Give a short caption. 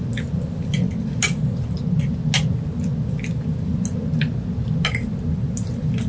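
Close-miked chewing of a mouthful of red beans and rice with fufu, with scattered short, sharp clicks, over a steady low hum.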